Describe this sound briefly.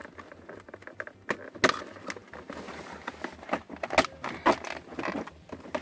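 Plastic center-console trim of a car being pried and pulled loose by hand, giving irregular clicks, creaks and rattles.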